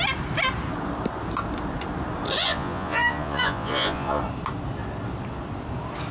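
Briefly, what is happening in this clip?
Oriental pied hornbills calling.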